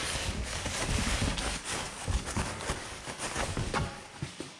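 Packing material rustling and crinkling as parts are pulled out of a box, with a few knocks and clatters of handled parts later on.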